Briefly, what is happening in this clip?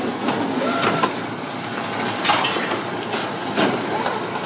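Hobart AWS-1LR automatic meat wrapping machine running as it wraps trays of meat.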